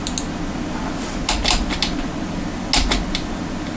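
Computer keyboard and mouse clicks: a few separate clicks, two faint ones near the start, a small cluster midway and the loudest about three seconds in, over a low steady hum.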